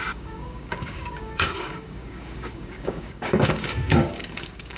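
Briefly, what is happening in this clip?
Kitchen knife slicing fresh figs on a wooden cutting board.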